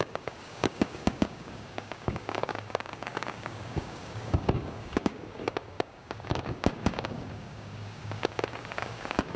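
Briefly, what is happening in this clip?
Aerial fireworks display.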